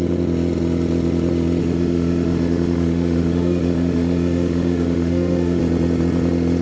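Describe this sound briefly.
Pro Street drag motorcycles racing down the strip: the engine note steps through upshifts and fades away. After a cut, a bike's engine is held at a steady high rev at the starting line.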